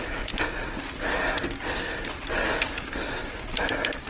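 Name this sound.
breathing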